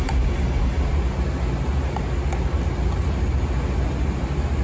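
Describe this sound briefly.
Steady low rumble of passing road traffic, with a few faint clicks.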